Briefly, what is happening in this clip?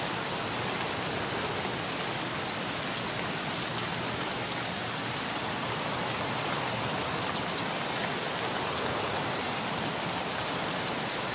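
Steady low-level hiss of background noise, with a faint high-pitched tone pulsing at an even rate.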